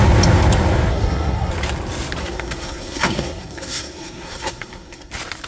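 Furnace blower fan winding down after the door safety switch is released and cuts power: a steady whir that fades away over about five seconds, with a few light clicks along the way.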